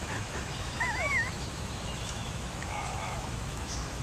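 Waterfowl giving one short wavering call about a second in, faint over a low steady background rumble.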